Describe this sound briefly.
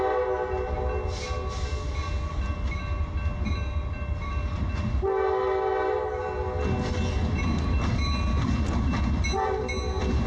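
Diesel freight locomotives, an EMD GP40-2 leading a GP38-2S, rumbling as they approach at low speed.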